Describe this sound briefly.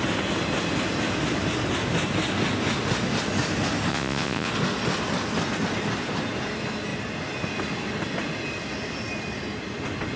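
Intermodal freight train of truck trailers on flatcars rolling past.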